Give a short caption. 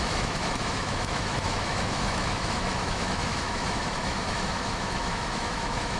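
Car cruising at highway speed: a steady engine drone with constant wind and tyre noise.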